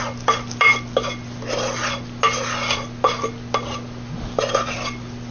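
A spatula knocking and scraping against the inside of a ceramic mixing bowl, a string of sharp taps with short scrapes between them, as the last of a milk mixture is scraped out of the bowl.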